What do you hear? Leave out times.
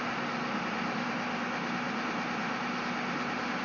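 Steady mechanical hum with a constant low drone and no change in level.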